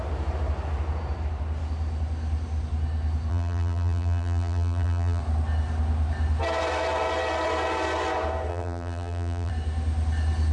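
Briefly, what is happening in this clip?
Diesel freight locomotive running with a steady low rumble, sounding its multi-chime air horn.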